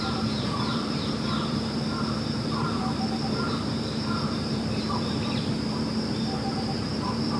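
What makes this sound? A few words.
insects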